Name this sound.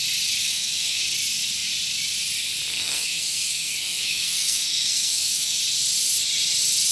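insects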